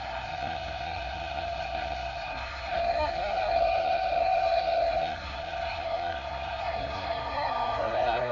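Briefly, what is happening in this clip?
A 12-winding Bedini pulse motor running with a siren-like whine.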